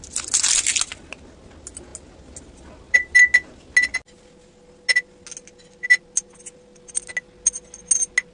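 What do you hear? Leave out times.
Glass spice jars clinking and their caps clicking as they are picked up, set down and opened on a countertop, with short ringing glass taps scattered throughout and a brief rattle of shaken spice.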